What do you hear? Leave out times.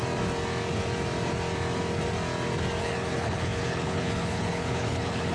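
Mercury engine of a 30-foot Phantom Pro-Stock V offshore powerboat running hard at a steady pitch, heard from the cockpit at speed.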